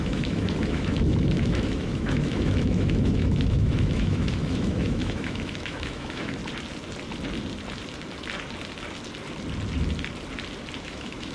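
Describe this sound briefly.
Gravity-feed airbrush spraying paint.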